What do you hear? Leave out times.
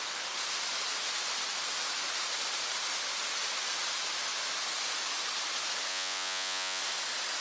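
Loud, steady rush of a rocky mountain stream cascading over boulders.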